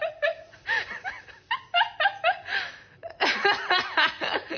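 A person laughing in several bouts of quick, repeated ha-ha pulses, pausing briefly between bouts.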